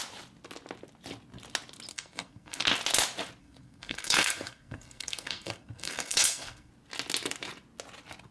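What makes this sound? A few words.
slime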